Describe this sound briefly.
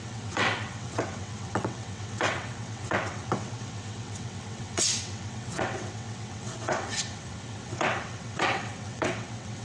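Kitchen knife chopping tomatoes: irregular sharp knocks of the blade striking the cutting surface, sometimes two or three in quick succession, with pauses between runs.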